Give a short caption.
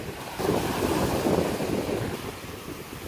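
Small waves breaking and washing up over a sandy beach, with wind on the microphone.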